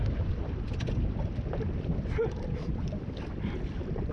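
Wind buffeting the microphone over water lapping against a small boat's hull, with scattered faint knocks and one short, sharper knock about two and a half seconds in.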